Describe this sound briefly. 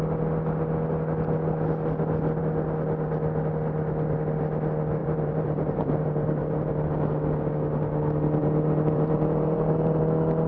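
Honda CBR1000RR SP2 Fireblade's inline-four engine through its stock exhaust, running steadily at cruise over a haze of wind and road noise.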